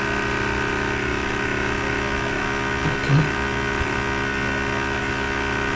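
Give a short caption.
Steady electrical mains hum and buzz with many overtones.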